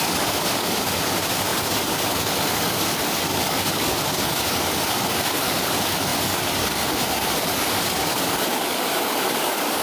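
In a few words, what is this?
rushing water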